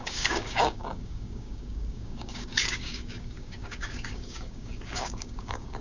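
Pages of a paper booklet being handled and turned: short rustles and scrapes in a few clusters, over a faint steady low hum.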